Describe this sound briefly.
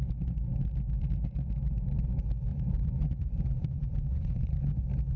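Wind buffeting an action camera's microphone on a moving road bike, mixed with tyre noise on tarmac: a steady, loud low rumble.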